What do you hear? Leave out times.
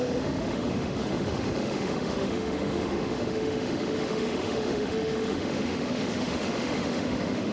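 Empty open-top freight gondolas rolling past on the rails.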